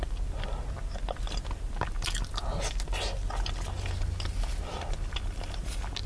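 Close-up eating sounds: biting into and chewing a chocolate-coated dessert, with many small crackles from the thin chocolate shell and the plastic wrapper it is held in.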